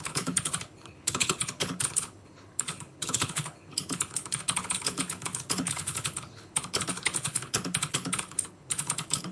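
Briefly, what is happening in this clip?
Fast, continuous typing on a Vortexseries VX7 Pro mechanical keyboard fitted with Outemu Blue clicky switches: a dense run of key clicks.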